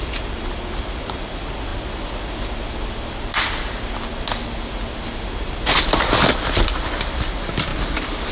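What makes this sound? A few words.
bow saw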